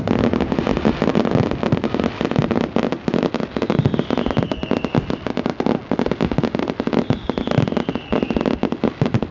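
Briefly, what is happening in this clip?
Fireworks display: rapid salvos of bangs and crackling from bursting aerial shells.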